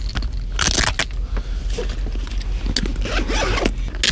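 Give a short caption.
Handling noise from rummaging through fishing rods and gear in a car's back seat: scattered clicks and knocks with short rustling scrapes.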